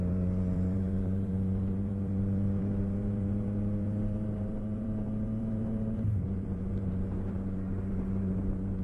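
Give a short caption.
Triumph Street Triple 765 RS's three-cylinder engine running under way. Its note holds fairly steady.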